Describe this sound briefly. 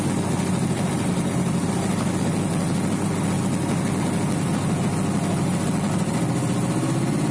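Himax ultralight's two-stroke engine running at a steady idle around 1,400 rpm.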